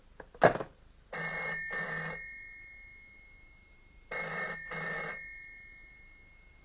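Telecom Australia 802 rotary phone's bell ringing in the Australian double-ring pattern: two short rings and a pause, three times, about three seconds apart. A sharp click about half a second in as the handset is set down on the cradle.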